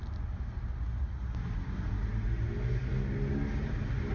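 BMW N52B30 straight-six's exhaust through a BMW Performance rear silencer with the midpipe deleted, heard from inside the cabin: a deep low drone that rises in pitch from about halfway as the car pulls away under throttle.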